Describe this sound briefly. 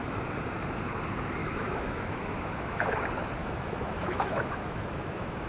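Steady rush of stream water.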